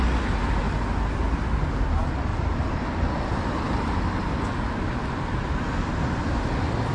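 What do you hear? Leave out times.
City street traffic: cars driving past on the road.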